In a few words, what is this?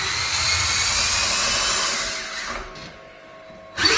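drill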